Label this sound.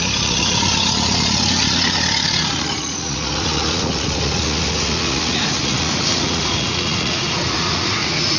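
vehicle engine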